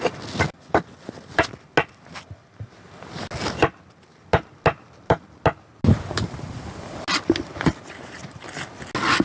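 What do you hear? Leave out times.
Flat stones for an ondol floor clacking and knocking against one another as they are set by hand into wet mud. The sharp knocks come in irregular clusters with short pauses, with some scraping between them.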